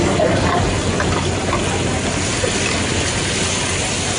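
Metal tongs clicking and scraping against a metal grill pan while stirring sliced meat, a few light clicks in the first couple of seconds, then a steady faint hiss.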